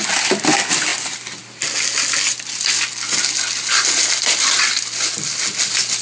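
Clear plastic packaging bag crinkling in the hands, with cardboard packaging being handled: irregular rustles and small clicks.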